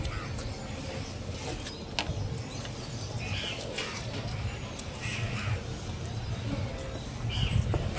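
A crow cawing three times, about two seconds apart, over faint scattered clicks and taps.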